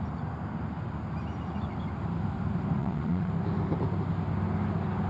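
Low, steady rumble of a motor vehicle's engine, slowly growing louder.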